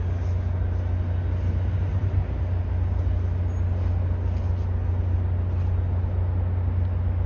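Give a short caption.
Diesel train engine running steadily, a low, even drone.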